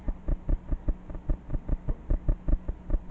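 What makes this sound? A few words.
camera glitch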